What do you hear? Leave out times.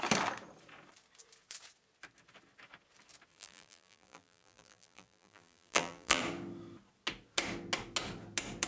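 Hammer striking a pin punch to drive the pins out of a steel roller chain and cut it to length.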